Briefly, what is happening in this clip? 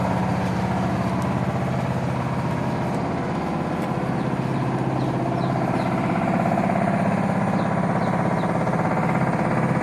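Rice mill (YMM 20 huller with grain elevator) running steadily under load, driven by a Yanmar TF300 single-cylinder diesel engine, the engine's note mixed with the rush of the milling machinery.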